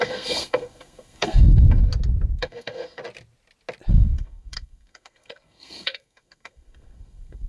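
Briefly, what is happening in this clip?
Light scattered clicks and taps of hands working a new spin-on oil filter onto a jet ski engine by hand, with four short, loud, low rumbles.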